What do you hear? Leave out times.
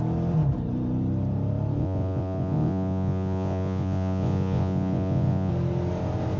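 Dodge Scat Pack's 392 Hemi V8 at full throttle from a standing launch, heard inside the cabin: the revs climb, drop back at each upshift and climb again through the gears.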